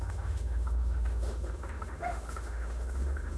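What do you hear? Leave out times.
Pot of fish broth simmering on an electric stove, bubbling faintly over a steady low rumble and a faint hum.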